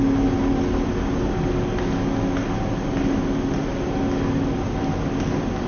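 Steady low drone of the car ferry Tokiwa Maru's diesel engines and machinery, heard inside the passenger deck, with a humming tone that swells and fades.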